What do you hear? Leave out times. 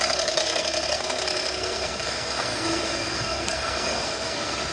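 A 3.8-litre 3800 Series II V6 running with a rapid, steady knock from inside the engine, which the owner takes for a worn-out connecting-rod bearing on the crankshaft.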